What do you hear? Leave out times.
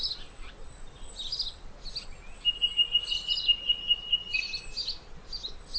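Songbirds chirping without pause: many quick high chirps.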